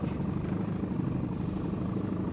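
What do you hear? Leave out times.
Small boat's outboard motor running steadily at low speed, an even low drone.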